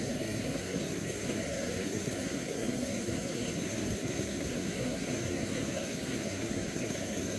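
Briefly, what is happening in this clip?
Steady, even rushing of a swollen, flooded river, with a thin, constant high-pitched whine running over it.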